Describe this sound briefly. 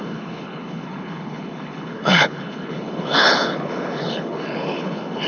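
A rock climber's hard, sharp exhalations while climbing a crack, about five short breaths.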